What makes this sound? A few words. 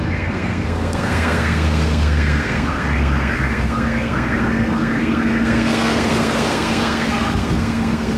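waves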